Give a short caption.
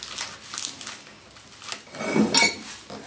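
Dry broom straw rustling and crackling as it is gathered and bound by hand into a hand broom, with irregular small clicks and clinks.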